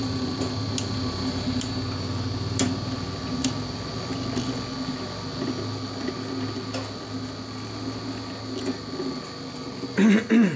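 Toroidal transformer winding machine running: a steady motor hum and whir with occasional light clicks as it winds enamelled copper wire onto a toroid core. About nine and a half seconds in there are two short loud sounds.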